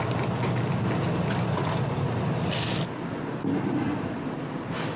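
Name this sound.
knocks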